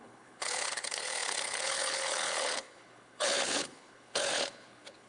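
Cordless 3/8-inch electric ratchet running for about two seconds, then two short bursts, as it tightens a hose clamp on a turbocharger compressor inlet.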